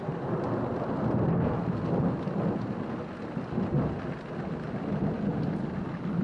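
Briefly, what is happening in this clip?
Steady rain falling.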